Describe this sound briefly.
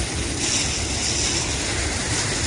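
Steady rushing hiss of water spraying onto floor tiles, over a low rumble.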